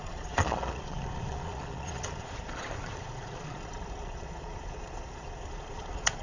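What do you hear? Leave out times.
Steady low hum and background noise aboard a small fishing boat.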